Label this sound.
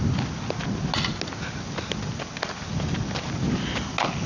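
softball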